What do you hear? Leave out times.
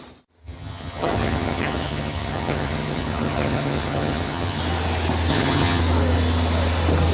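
Steady low drone of a heavy construction-machinery engine running, with scattered sharp knocks and clanks.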